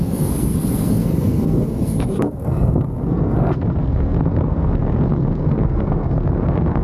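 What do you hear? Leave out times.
Piper J3 Cub's 65-horsepower engine running steadily, with heavy wind rush on the microphone, during a bounced landing and go-around.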